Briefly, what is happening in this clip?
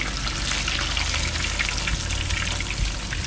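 Pompano fillets shallow-frying in hot oil in a skillet: a steady sizzle with many fine crackling spatters. The fillets are about done.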